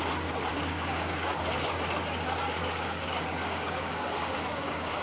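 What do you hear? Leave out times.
Compact water-well drilling rig running steadily: a continuous low, even machine hum with a noisy rattle over it.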